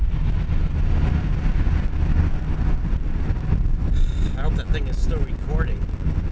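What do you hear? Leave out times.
Steady low rumble of road and engine noise inside a car cabin at freeway speed.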